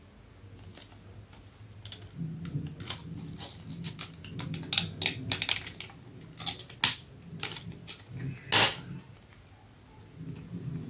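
Clear plastic CD jewel case clicking and creaking as fingers press the centre hub, then one loud sharp snap as the disc pops free of the hub's teeth.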